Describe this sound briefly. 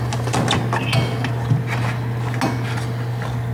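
Hands working a rubber dust boot off the back of a car headlight housing.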